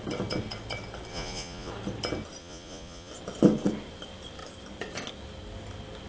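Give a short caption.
A small wire whisk beating egg, sugar, milk and oil in a mug, clinking quickly against the mug's sides in two longer bursts, with single knocks in between.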